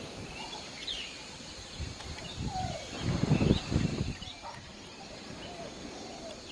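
Scattered bird chirps over outdoor background noise, with a brief low rumble about two and a half seconds in that swells and fades within about a second.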